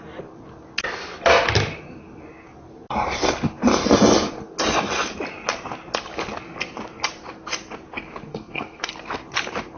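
Close-miked chewing: a run of small wet clicks and crunches as a mouthful of food is chewed. There is one louder sound about a second in and a few longer, louder rushes around three to four seconds in.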